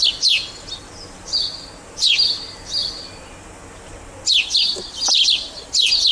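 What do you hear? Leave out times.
A small bird chirps over and over in quick clusters of short, high chirps.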